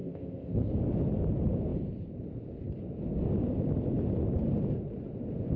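Wind buffeting the microphone of a skier's action camera during a fast downhill run: a loud, low rushing rumble that swells about a second in and eases briefly around halfway.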